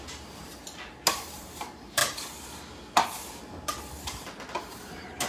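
Dishes and kitchen utensils being handled and set down during clean-up: a series of sharp clinks and clacks, the three loudest about a second apart, one with a short ring.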